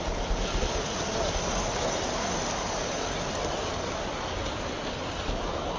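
Garden-scale model train rolling along its track: a steady, even rushing noise of wheels on rails, picked up by a camera riding on the train.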